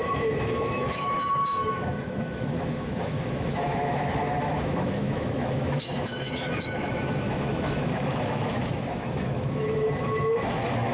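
Heritage electric tram running along its street track, heard from on board: a steady rumble and rattle of the car on its rails. Twice there is a short high ringing sound, about a second in and again about six seconds in.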